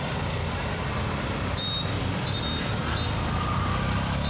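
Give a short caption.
Busy city street traffic.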